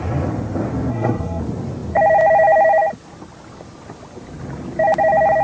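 Telephone ringing twice, each ring a fast warbling trill about a second long with a two-second gap between. A low rumble, like a car running, sits under it and is loudest in the first two seconds.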